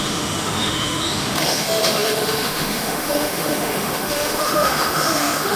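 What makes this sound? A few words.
outdoor ambience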